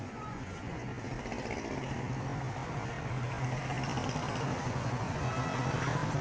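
Motorcycle engine running close by, a steady drone that grows louder from about one and a half seconds in, over general street noise.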